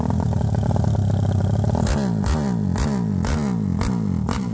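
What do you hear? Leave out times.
Single-cylinder motorcycle engine, a CG-type motor bored out to 70 mm (over 300 cc), running stationary and revved again and again, its pitch climbing and falling, with many sharp cracks throughout.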